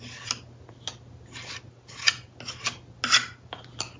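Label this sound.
paper rubbing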